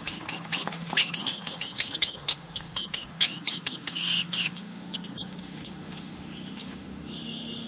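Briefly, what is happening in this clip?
Chestnut-vented nuthatch hammering at the mud and wood of its nest hole with its bill, in several short bursts of rapid taps. High bird chirps come throughout.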